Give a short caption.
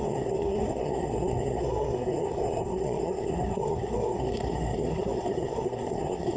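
Steady, muffled wind rush over the bike-mounted camera's microphone as a road bike rolls fast downhill.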